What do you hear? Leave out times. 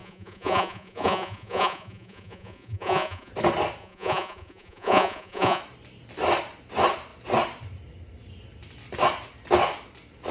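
Coconut meat being grated by hand on a coconut grater stool (kudkuran).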